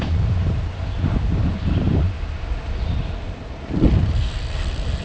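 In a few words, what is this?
microphone rumble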